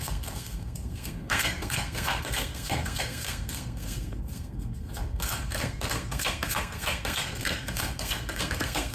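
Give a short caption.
An Intuitive Heart Tarot deck being shuffled by hand, overhand: quick runs of soft card clicks, broken by a few short pauses.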